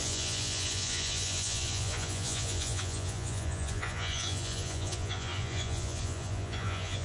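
Hot tempering oil with mustard seeds and curry leaves sizzling as it is poured and spooned from a small frying pan over a steamed dhokla. The sizzle slowly dies down, and a spoon gives a few light clicks against the pan.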